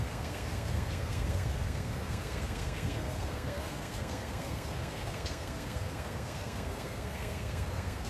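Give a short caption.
Steady rain falling on a tin roof.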